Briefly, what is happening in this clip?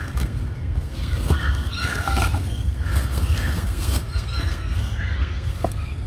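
Birds calling on and off over a steady low rumble, with a few sharp knocks and scrapes as wooden boards are handled and set down on the ground.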